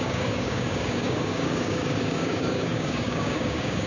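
Engines of modified off-road 4x4s running steadily as the vehicles roll slowly past one after another.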